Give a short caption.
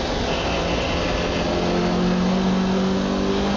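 MGB race car's 1.8-litre B-series four-cylinder engine working hard at racing revs, heard from inside the car.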